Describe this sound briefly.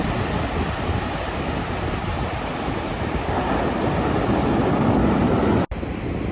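Ocean surf breaking and washing up over wet sand, with wind buffeting the microphone.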